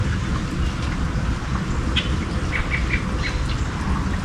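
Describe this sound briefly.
Steady rain with a low, even hiss, with short bird chirps scattered over it.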